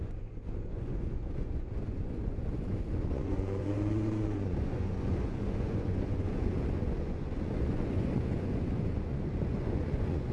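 Riding noise from a BMW R1250RT motorcycle heard at a helmet-mounted action camera: steady wind rush on the microphone over the engine running underneath, with a brief rise and fall in pitch about three seconds in.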